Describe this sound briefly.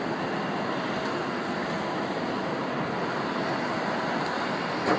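Steady distant roar of road traffic and jet engines around a busy airport.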